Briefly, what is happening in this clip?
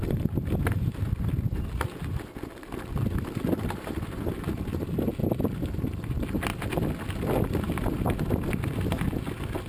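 Mountain bike rolling down a loose gravel road: the tyres crunch over the stones and the bike rattles and clatters over the bumps, a steady rumble full of small clicks.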